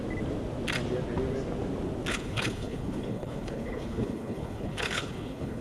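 Camera shutters clicking: one click, then a quick pair, then another quick pair near the end, over low background chatter of a crowd.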